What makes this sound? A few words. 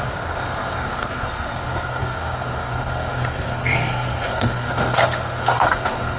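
nitrous bottle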